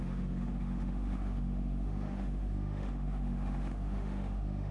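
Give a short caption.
Large vintage piston aircraft engine running steadily on a test stand, with its propeller turning.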